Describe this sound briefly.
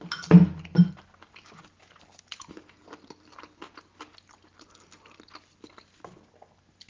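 Close-miked eating sounds.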